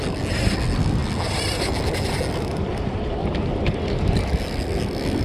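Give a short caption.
Wind buffeting the microphone in a steady rumble.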